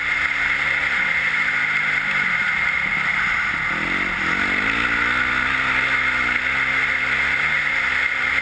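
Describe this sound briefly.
Yamaha WR450F's single-cylinder four-stroke engine with an Akrapovic exhaust, under way, its revs repeatedly climbing and dropping as the rider works the throttle. A steady hiss runs underneath.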